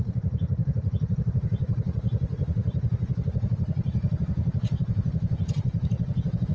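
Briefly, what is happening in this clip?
Suzuki GSX-R's inline-four through a Leo Vince GP Corsa full exhaust, idling with an even low pulse.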